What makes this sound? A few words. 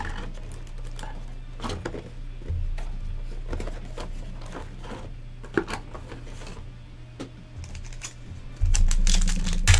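card pack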